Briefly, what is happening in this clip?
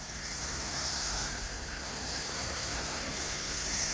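Chalk drawn in long strokes across a chalkboard: a faint, high scratchy hiss that swells and fades with each stroke.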